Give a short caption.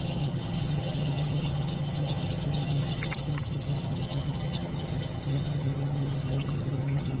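Small liquid-circulation pump running with a steady low hum while water flows and trickles through plastic tubing into a glass beaker.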